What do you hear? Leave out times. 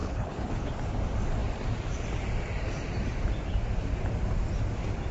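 Steady background ambience: an even wash of noise with a low rumble underneath, no distinct events standing out.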